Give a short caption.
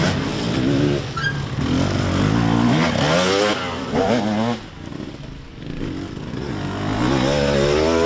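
Off-road enduro motorcycle engine revving, its pitch climbing and falling again and again as the throttle is worked.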